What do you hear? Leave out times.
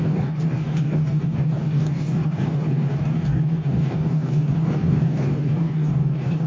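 Airbus A350-900 cabin noise in flight: a steady, unbroken low hum from the Rolls-Royce Trent XWB engines, mixed with the rush of air over the fuselage.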